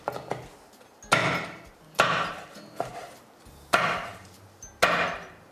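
A cleaver chopping through crispy battered, deep-fried pork belly on a wooden cutting board, with about five hard chops roughly a second apart and a few lighter ones at the start. Each chop knocks on the board, and the crisp crust crunches as it breaks.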